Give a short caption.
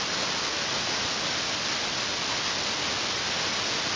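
Shiraito Falls, a wide curtain of many thin waterfalls pouring down a cliff into the stream below, making a steady, loud rush of falling water.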